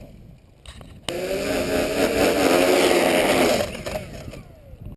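Walkera Tali H500 hexacopter's six electric motors and propellers spin up loud with a wavering buzz for about two and a half seconds, then wind down, with a sharp click near the end. The strange motor sound is put down by the owner to a weak joint between the upper and lower body shell at the arms.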